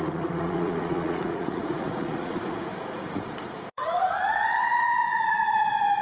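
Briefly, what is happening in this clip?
Street traffic with a fire truck's engine running.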